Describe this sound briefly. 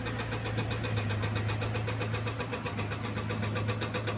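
Caterpillar 320 hydraulic excavator's diesel engine running steadily at close range, with a few sharp knocks of rock and steel.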